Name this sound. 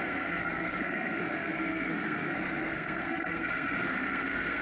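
boat engine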